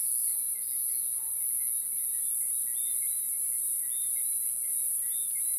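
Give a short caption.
Chorus of crickets and other insects: a steady, shrill, high-pitched drone.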